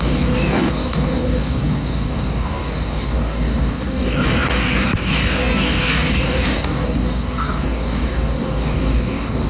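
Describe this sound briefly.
Caltrain commuter train heard from inside the passenger car as it gets under way: a steady low rumble that grows gradually louder.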